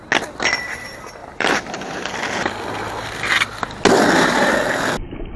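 Roller skates knocking down onto a metal rail a few times, then a rough grinding scrape. About three and a half seconds in comes a loud hard impact and a sliding scrape, which cuts off suddenly and gives way to quieter wheel rolling.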